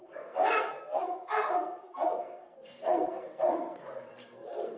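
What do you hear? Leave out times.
Dogs in shelter kennels barking over and over in runs of quick barks.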